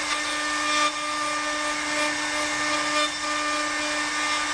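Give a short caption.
Multi-head 4-axis CNC wood router carving a wooden workpiece on its rotary axis. The high-speed spindles give a steady whine over a constant cutting noise from the bits in the wood.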